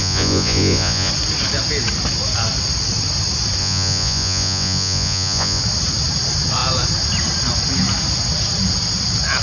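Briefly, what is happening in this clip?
Steady high-pitched drone of an insect chorus in forest undergrowth, unbroken throughout.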